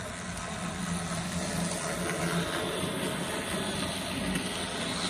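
Z-scale AZL SD40-2 model locomotive running on its track: a steady whir from its small electric motor and wheels on the rails.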